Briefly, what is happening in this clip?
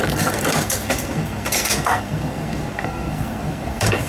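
Household objects being handled: about half a dozen knocks and clinks.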